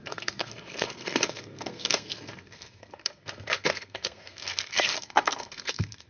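Wrapper of a Panini Treble soccer trading card pack being torn open and crinkled by hand: a busy run of crackles and rips that dies away about five and a half seconds in.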